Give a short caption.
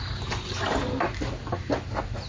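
Footsteps scuffing on a gravel path as a person walks away and stops, with a few scattered knocks.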